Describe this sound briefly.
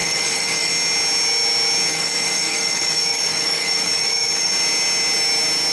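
Electric angle grinder running steadily against a metal motorcycle clutch assembly with a high whine.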